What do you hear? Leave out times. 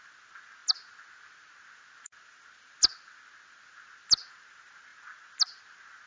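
Red bat (Myotis rufoniger) calls.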